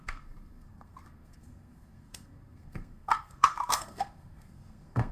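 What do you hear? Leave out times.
Hands tearing and crinkling the wrapping of a sealed hockey trading card box, with rustling and sharp clicks of cardboard and paper being handled.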